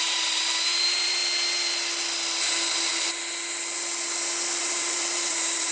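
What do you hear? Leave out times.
Porter-Cable cordless drill running steadily with a metal bristle brush in its chuck, scrubbing out the eye of a steel axe head. A steady motor whine sits over the scratchy hiss of the bristles on the steel, and its pitch shifts slightly a few times.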